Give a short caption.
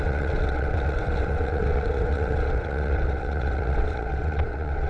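BMW K1600 GTL's inline-six engine running steadily at road speed, with a low wind rumble on the microphone.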